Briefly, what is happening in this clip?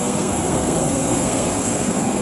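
Steady loud roar of a running aircraft turbine on an airport apron.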